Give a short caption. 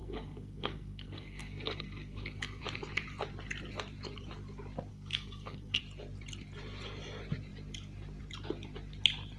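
Close-miked chewing and biting of roast chicken: wet mouth clicks and crunches.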